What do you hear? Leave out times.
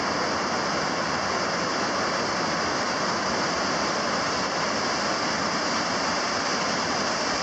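River in flood rushing steadily over a low weir's wide spillway ramp, a constant dense noise of falling, churning water.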